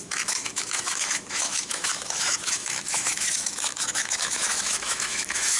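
Thin cardboard box handled and opened by hand: the inner tray scraping and rustling as it is slid out of its sleeve, with a louder, denser rustle near the end.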